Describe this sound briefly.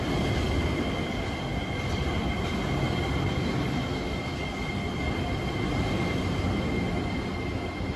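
Tokyo Monorail train running into a station along the platform.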